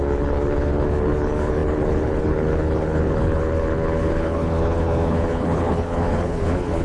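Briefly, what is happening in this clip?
Single-cylinder motorcycle engine heard from the rider's seat while accelerating on the road.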